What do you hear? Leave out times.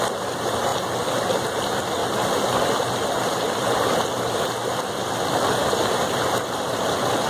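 Three-tiered cast stone fountain running: water pouring in many thin streams from tier to tier and splashing into the pool below, a steady, even splashing.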